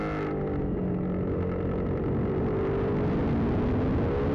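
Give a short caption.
KTM RC 390's single-cylinder engine heard from on board while riding hard, its pitch rising and falling with throttle and gear changes.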